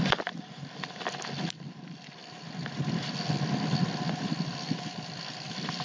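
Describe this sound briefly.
Trek Full Stache 8 mountain bike riding fast over a dirt trail: tyre and trail rumble that swells and fades in surges, with frequent rattles and knocks from the bike over bumps.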